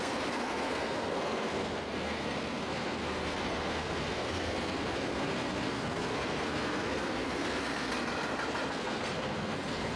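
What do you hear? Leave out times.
Freight cars of a CSX mixed freight train rolling past: a steady, loud noise of steel wheels on the rails, with repeated clicking as the wheels cross the rail joints.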